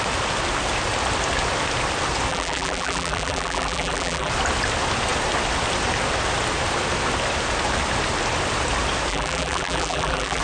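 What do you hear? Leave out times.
Recorded rain soundscape: a steady, even hiss of falling rain with scattered individual drop ticks.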